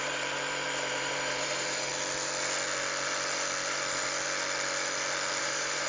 Sound effects > Objects / House appliances
TOOLPowr-Samsung Galaxy Smartphone, CU Hackzall, Start, Run, Stop, X3 Nicholas Judy TDC
A hackzall starting, running and stopping three times.
hackzall, Phone-recording, run, start, stop